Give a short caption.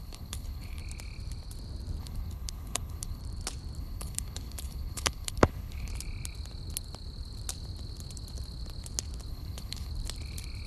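Burning logs of a campfire crackling and popping.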